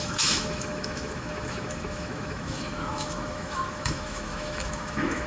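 A hand squishing and turning thin fish slices through a wet spice marinade in a stainless steel bowl. Two sharp clicks come right at the start, and a fainter one about four seconds in.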